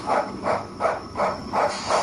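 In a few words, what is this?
model train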